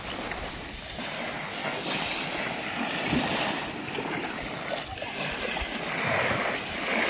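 Small waves washing up on a sandy shore, with some wind on the microphone; the wash swells louder about five and a half seconds in.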